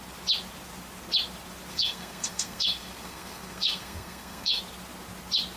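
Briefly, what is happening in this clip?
Eurasian tree sparrow chirping.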